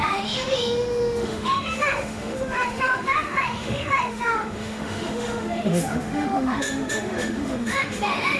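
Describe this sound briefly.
Many young children's voices talking at once, high-pitched and overlapping.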